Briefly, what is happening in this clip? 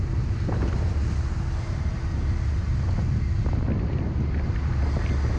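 Wind buffeting the microphone over the steady low drone of a sea-rescue vessel's engines, with the wash of the sea around the stern.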